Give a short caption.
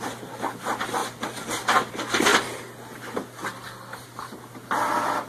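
Canon inkjet printer printing.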